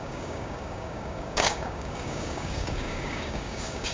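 A Canon EOS 5D Mark III's shutter firing once about one and a half seconds in, a single sharp click as a frame is taken, with a fainter tick near the end over low room tone.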